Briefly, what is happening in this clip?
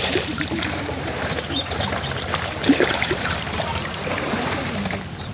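Small sea waves lapping and washing over a pebble shore.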